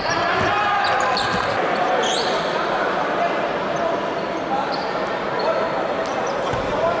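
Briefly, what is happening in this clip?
Basketball court sound in a large arena hall.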